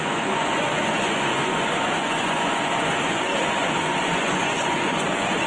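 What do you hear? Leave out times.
Index ABC CNC lathe running with coolant spraying against the inside of its window: a dense, steady hiss with a thin steady whine.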